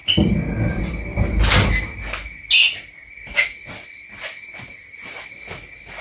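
A Series 1 Jaguar's bonnet being pulled down by hand: handling knocks and rustle, then a sharp metal clunk about two and a half seconds in and a few lighter clicks, over a faint steady high whistle.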